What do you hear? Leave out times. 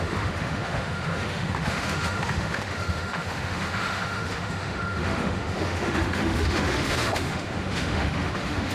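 A Caterpillar tracked excavator demolishing a brick-and-timber house: the machine runs under continual crashing, cracking and clattering as walls and timbers are pulled down and debris falls.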